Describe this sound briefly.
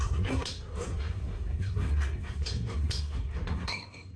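People eating with metal spoons and chopsticks: chewing and mouth noises, with many small clicks of spoons against bowls.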